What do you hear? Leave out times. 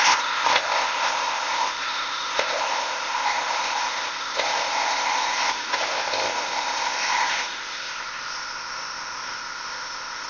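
Gouge cutting into a sugar maple blank spinning on a wood lathe, wood shavings tearing off.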